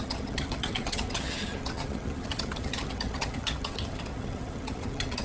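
Typing on a computer keyboard: a run of quick, unevenly spaced keystrokes.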